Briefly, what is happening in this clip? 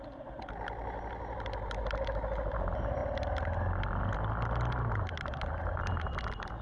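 Motorbike engine and wet-road noise, muffled as if heard through a waterproof action-camera case, the engine note rising and falling with speed. Raindrops tick against the case.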